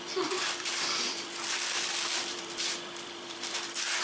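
Mouth sounds of chewing pizza, with the handling of a cardboard pizza box as a slice is pulled away, in a few short rustling bursts over a faint steady hum.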